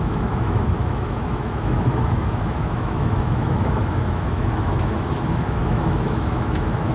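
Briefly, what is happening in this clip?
Steady low rumble of a tour bus's engine and road noise, heard from inside the passenger cabin.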